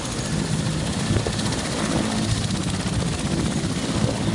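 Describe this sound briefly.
Mi-172 helicopter's twin turboshaft engines running steadily on the ground with the main rotor turning, a thin high turbine whine over the low rotor and engine noise, during an engine power check.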